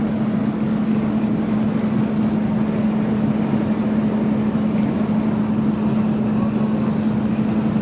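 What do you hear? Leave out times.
A car driving along a highway, heard from inside the cabin: steady road and engine noise with a constant low hum.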